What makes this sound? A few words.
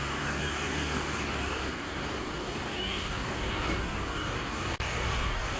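dump truck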